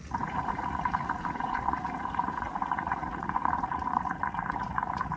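Liquid being poured steadily into a glass for about five seconds, starting just after the pause begins and stopping shortly before speech resumes.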